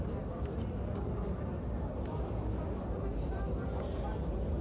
Ermou, Athina, Greece - Monastiraki Sounds
Sounds located at the heart of Athens, during a Friday night, when the night life is just beginning.